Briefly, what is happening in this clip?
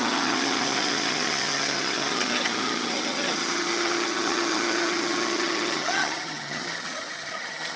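Off-road buggy's engine revving hard in deep mud.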